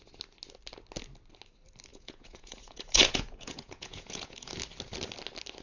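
Clear plastic packaging bag crinkling as it is handled and pulled open by hand, with a sudden loud crackle about three seconds in and denser crinkling near the end.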